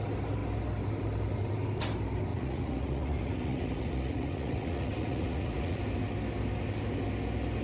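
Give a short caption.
Tugboat's diesel engine running with a steady low rumble.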